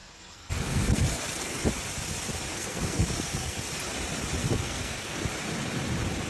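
Heavy rain and strong wind in a severe thunderstorm, a dense roar that starts abruptly about a second in. Low gusts surge every second or two, and the sound cuts off suddenly just before the end.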